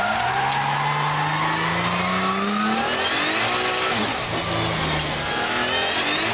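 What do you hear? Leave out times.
Nissan 200SX's swapped-in VR38DETT twin-turbo V6 revved hard while drifting, its pitch swinging up and down over the noise of skidding tyres.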